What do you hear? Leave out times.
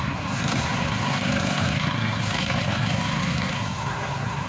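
Small single-cylinder 420cc gasoline engine of a mini excavator running steadily as the machine tracks and works its hydraulic boom.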